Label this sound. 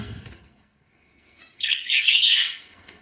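budgerigar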